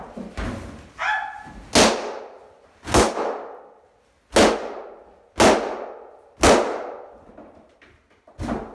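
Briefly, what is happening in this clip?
Latex party balloons bursting one after another as they are stomped underfoot.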